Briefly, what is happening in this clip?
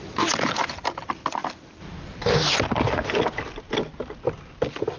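APA Mamba 34 compound bow shooting an arrow into a gel block and moose shoulder blade.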